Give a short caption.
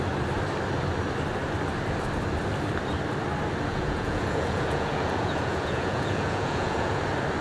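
Steady drone of an Airbus A400M's four turboprop engines and propellers on a low landing approach, with a low hum under an even rushing noise.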